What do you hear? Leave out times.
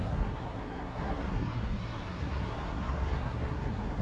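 Street traffic passing close by: a steady wash of car and truck engines and tyres on a multi-lane road.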